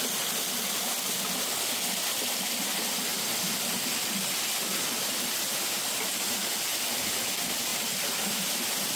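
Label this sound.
stream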